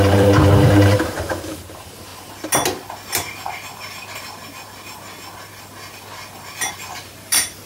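Candy GODF800 washing machine humming steadily, the hum cutting off about a second in. Then four short, sharp clicks, spread over the next few seconds.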